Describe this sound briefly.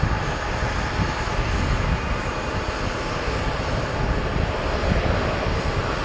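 Boeing 737 jet engines at takeoff thrust, heard as a steady, low, heavy rumble as the airliner rolls down the runway and lifts off.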